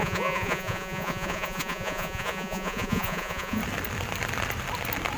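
Heavy rain falling steadily on a paved road.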